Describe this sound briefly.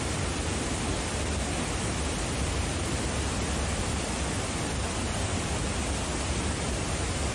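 Waterfall of many thin streams pouring down a rock face onto boulders: a steady, dense rush of falling water.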